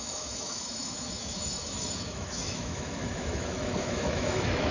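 SNCF Series 310000 TGV Euroduplex double-deck high-speed train approaching along the platform track and passing close by, its rolling noise growing steadily louder.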